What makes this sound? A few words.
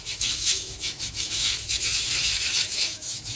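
steel wool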